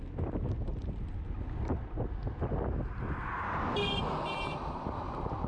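An oncoming car approaches with rising tyre noise and gives two short toots of its horn about three and a half seconds in, over a steady rumble of wind on the microphone.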